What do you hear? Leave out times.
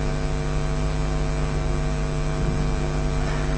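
Steady electrical mains hum, with a few faint, brief noises scattered through it.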